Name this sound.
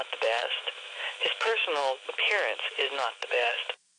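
voice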